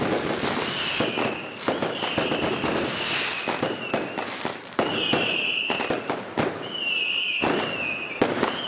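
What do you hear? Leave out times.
Fireworks going off in a continuous barrage of bangs and crackling.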